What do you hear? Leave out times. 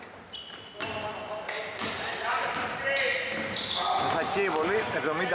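Basketball game play in a large, echoing, near-empty hall: the ball bouncing on the hardwood court, with players' voices calling out.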